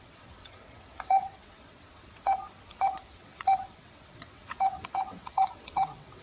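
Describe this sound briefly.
Smartphone keypad tones as a number is dialled: about ten short beeps at an uneven pace, with a few faint taps among them.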